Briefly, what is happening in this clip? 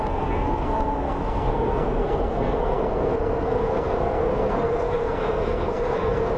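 London Underground train running through a tunnel, heard from inside the carriage.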